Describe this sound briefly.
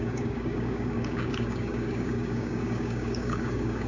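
Air conditioner humming steadily, with a few faint wet clicks of chewing from someone eating chicken.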